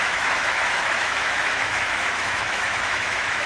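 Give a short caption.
Audience applauding.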